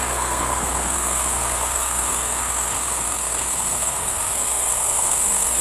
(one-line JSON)
{"title": "Zákoutí, Blatno, Czechia - Bílina soundscape with bumblebee", "date": "2019-08-04 14:35:00", "description": "Bumblebee next to the side creek of Bilina river", "latitude": "50.54", "longitude": "13.34", "timezone": "GMT+1"}